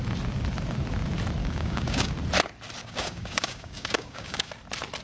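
Wind buffeting the microphone with a steady low rumble for about three seconds. Then come sharp, irregular clacks and smacks as the fighters' sticks strike each other, their gloves and their helmets, with one loud hit just as the rumble drops away.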